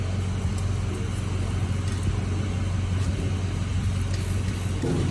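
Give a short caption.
Steady low mechanical hum.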